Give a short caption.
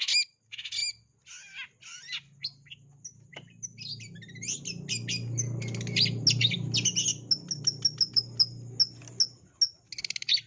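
Long-tailed shrike (cendet) calling: a long run of short, sharp notes.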